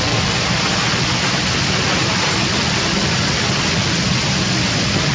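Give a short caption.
Ducati Panigale motorcycle engine heard onboard at speed.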